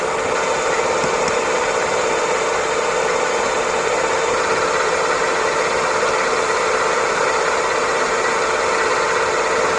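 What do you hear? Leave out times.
Bridgeport milling machine running at 325 RPM with a 3-flute end mill cutting a keyway into a 1045 steel shaft, a steady machining noise.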